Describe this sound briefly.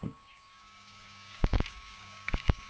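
Panasonic electric blender running steadily, puréeing garlic, ginger and onion.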